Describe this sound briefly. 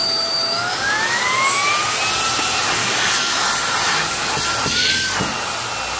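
Cordless handheld vacuum cleaner switched on to clean up acrylic cutting debris: its motor whine rises in two steps to a steady high pitch, with a few brief jumps in pitch.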